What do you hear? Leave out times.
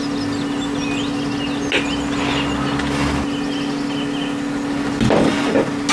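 Side cutters snipping thin wire.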